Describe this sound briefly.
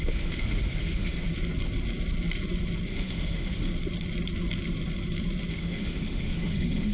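Muffled, steady rumbling underwater noise of water moving past a camera housing as a diver swims, with a few short knocks.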